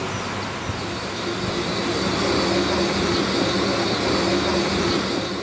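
GWR-built narrow-gauge steam tank locomotive No. 8 Llywelyn standing with steam up: a steady hiss with a low hum, getting louder about two seconds in and fading out at the end.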